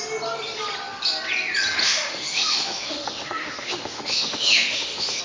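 A flock of Fischer's lovebirds chattering: many rapid, overlapping high-pitched chirps, with a louder burst of calls about four and a half seconds in.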